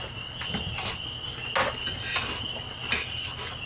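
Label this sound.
cutlery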